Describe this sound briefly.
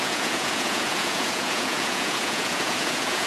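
Flowing water rushing steadily.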